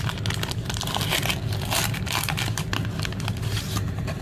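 Foil wrapper of a Pokémon trading card booster pack crinkling in rapid, irregular crackles as it is opened and handled.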